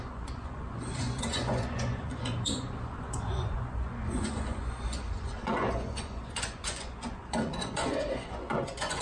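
Scattered light clicks and clatters of a glass sealed-beam headlight being handled and seated in its metal mounting ring, with a sharper knock a little before six seconds in and a few more near the end, over a low steady hum.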